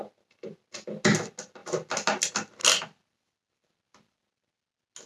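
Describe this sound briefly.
Hand screwdriver driving screws into a vacuum cleaner's plastic housing.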